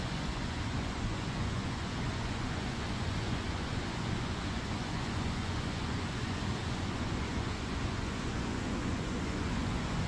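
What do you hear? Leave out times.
Waterfall in heavy monsoon flow: a steady, dense rush of water pouring down rock into a churning pool.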